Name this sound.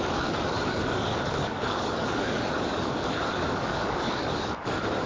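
propane torch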